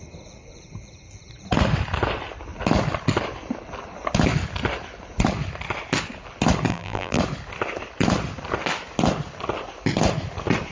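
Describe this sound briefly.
A 20-shot, 500-gram consumer fireworks cake firing one shot at a time.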